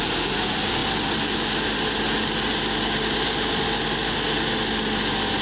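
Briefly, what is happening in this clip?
Fire engine's diesel running steadily at the fire scene, a continuous engine drone whose pitch wavers slightly.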